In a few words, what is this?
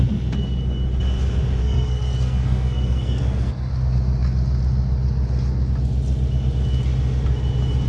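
excavator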